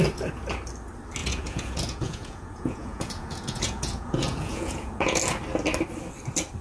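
Cardboard pieces of a Ceaco 400-piece jigsaw puzzle being pulled apart by hand and dropped onto loose piles on a table: scattered light clicks and rustles, with a louder clatter about five seconds in.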